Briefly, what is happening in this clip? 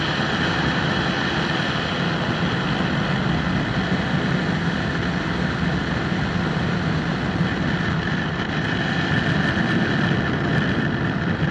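Microlight aircraft's engine and propeller running steadily in cruise, mixed with wind rush, heard from on board.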